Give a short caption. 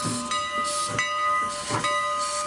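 Strasburg Rail Road No. 89, a 2-6-0 steam locomotive, moving slowly under steam: steam hissing.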